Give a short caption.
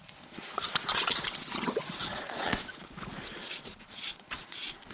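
Close rustling and scratching as a chest-mounted camera rubs against a winter jacket while an ice angler handles a fish and his rod.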